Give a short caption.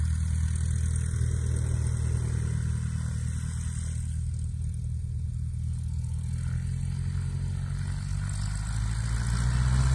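Piston engine of a high-wing single-engine light plane running steadily.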